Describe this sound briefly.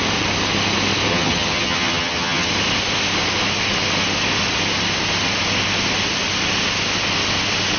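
Gasless flux-core arc welding with a Parkside PIFDS 120 A1 inverter welder on 8 mm steel: after a brief low hum.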